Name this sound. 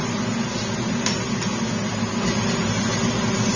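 range hood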